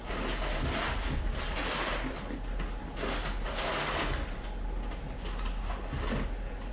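A fork rummaging through lettuce in a plastic salad container, making several rustling scrapes at uneven intervals.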